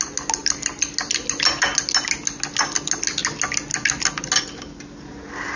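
Metal fork beating raw eggs in a bowl: a rapid run of clinks as the fork strikes the bowl, stopping about four and a half seconds in.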